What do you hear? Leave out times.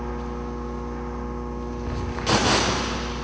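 Steady electrical hum.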